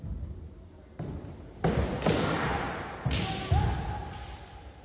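Sharp cracks and thuds of bamboo shinai strikes and stamping feet in a kendo bout, about six of them roughly a second apart, each echoing in a large hall.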